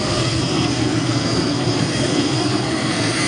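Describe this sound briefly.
Multi-engine modified pulling tractor running flat out under load as it pulls the sled.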